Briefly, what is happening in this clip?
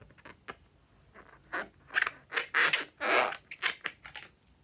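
Rubber balloons handled with squeaks, rubs and light taps.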